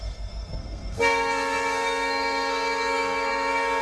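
Low rumble of a waiting train, then about a second in a locomotive horn starts one long, steady blast of several tones sounding together, still going at the end.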